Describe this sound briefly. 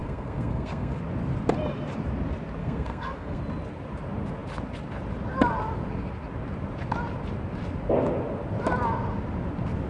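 Tennis ball struck by rackets in a clay-court rally.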